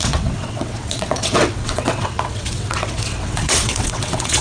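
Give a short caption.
Plastic wrapping being torn off a small cardboard box and crumpled, and the box being opened.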